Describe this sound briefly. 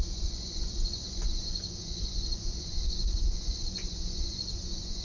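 Crickets chirping in a steady night chorus, an even pulsing high trill that does not let up, over a faint low hum.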